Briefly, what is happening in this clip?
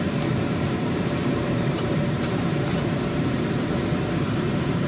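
Steady hiss and hum of vegetables cooking in a pan on the stove, with a few faint clicks.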